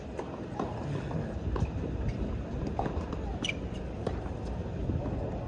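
A tennis ball popping on a hard court: a series of sharp separate pops from bounces and racket strikes during serve practice, the loudest about three and a half seconds in, over steady background crowd noise.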